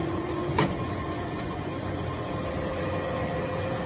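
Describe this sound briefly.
Hydraulic briquetting press for stainless steel chips running: a steady hum and drone from its hydraulic pump unit, with occasional sharp metallic clicks and clinks.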